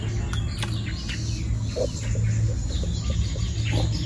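Outdoor rural ambience: scattered short bird chirps over a steady low hum.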